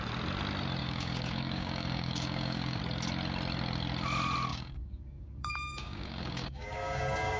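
A steady engine running for the toy tractor for about five seconds, then it cuts off. Near the end a train horn starts blowing, a held chord of several notes.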